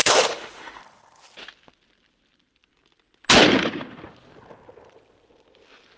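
Shotgun fired twice at a dove, about three seconds apart; each very loud shot trails off in an echo lasting about a second.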